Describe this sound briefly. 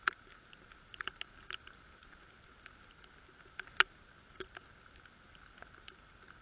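Raindrops ticking irregularly against a waterproof camera housing, muffled, with scattered sharper taps over a faint steady hum.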